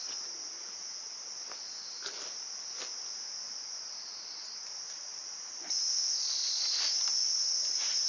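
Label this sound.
insects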